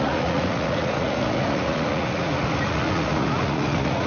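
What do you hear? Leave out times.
Engines of a pack of front-wheel-drive stock cars running around the oval track, a steady drone.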